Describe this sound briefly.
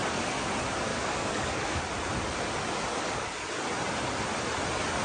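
Engine lathe running, turning a red engine-mount bush.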